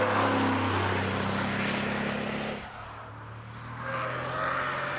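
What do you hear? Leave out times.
Camouflaged Mercedes-Benz S63 AMG Coupe prototype's twin-turbocharged V8 being driven hard past, the engine pitch climbing under acceleration and dropping with gear changes and lifts, over several passes.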